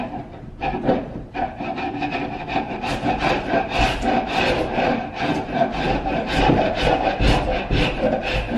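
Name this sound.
chisel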